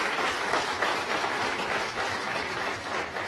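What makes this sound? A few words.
applause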